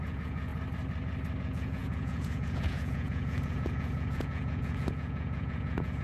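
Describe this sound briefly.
Tow truck engine idling steadily.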